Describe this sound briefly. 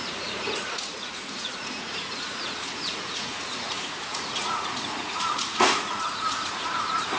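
Several guinea pigs squeaking in runs of short, repeated calls, with small clicks and scrabbling on a wire-mesh floor and one sharp knock late on.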